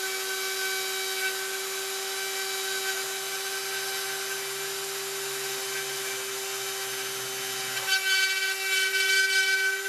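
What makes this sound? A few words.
rotary tool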